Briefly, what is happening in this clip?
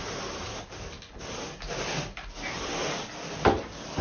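Long-handled carpet grooming rake dragged back and forth through the carpet pile.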